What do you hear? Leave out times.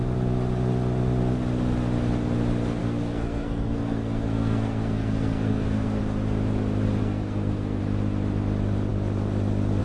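Keeway Superlight 125cc motorcycle engine running steadily on the move.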